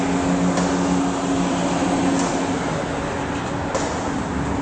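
Freight train cars rolling slowly past, a steady rumble with a sharp click about every one and a half seconds. A steady low hum fades out about three seconds in.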